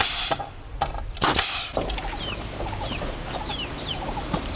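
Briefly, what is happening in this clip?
Pneumatic brad nailer firing nails into bamboo lattice strips: about a dozen sharp shots at irregular intervals, in pairs and singles.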